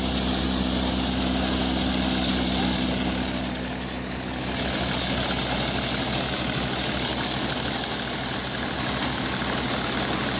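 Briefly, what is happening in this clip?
Combine harvester at work in a standing crop: a steady engine and machinery drone.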